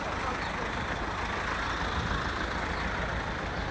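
Street ambience with a steady low rumble of traffic.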